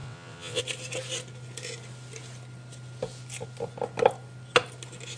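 Spatula scooping mayonnaise into a small plastic blender cup: soft scraping with a series of light knocks and taps against the cup and jar, the sharpest about four and four and a half seconds in, over a steady low hum.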